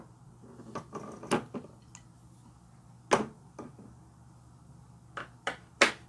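Hard plastic makeup tubes and a pen being handled over a plate of slime: a dozen or so short, sharp clicks and taps, irregularly spaced, with the loudest about a third of the way in and again near the end, over a faint low hum.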